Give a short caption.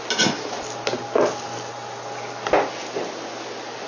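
Kitchen knife and plastic cutting board knocking and clattering as they are handled: a string of sharp knocks in irregular groups.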